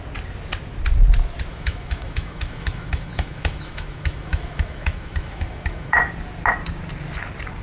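Stone pestle pounding on a flat stone grinding slab (sil-batta), crushing grains for chutney: a steady run of sharp taps, about four a second, with two louder clacks about six seconds in.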